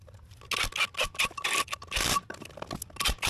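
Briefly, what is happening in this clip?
Metallic clicks, taps and scrapes of tools and bolts being worked around a dozer's flywheel housing and torsional damper.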